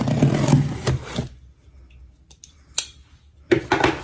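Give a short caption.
A sturdy cardboard shipping box being cut and torn open by hand.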